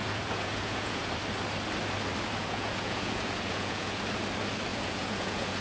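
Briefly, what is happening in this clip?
Railway track maintenance machine working: a steady engine hum under a dense, even rushing noise.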